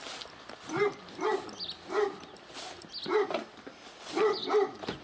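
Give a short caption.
A dog barking: a string of about eight short barks, unevenly spaced.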